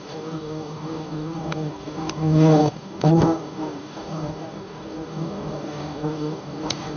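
A flying insect buzzing with a steady, even hum that swells louder about two to three seconds in, as if it passes close. A sharp knock about three seconds in, and a couple of small clicks near the end.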